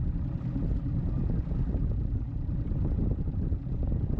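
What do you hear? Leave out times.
Mercury Optimax 200 HP two-stroke V6 outboard idling steadily.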